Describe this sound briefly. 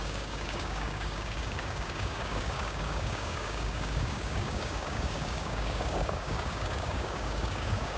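Pickup truck driving along a rough farm lane, heard from inside the cab.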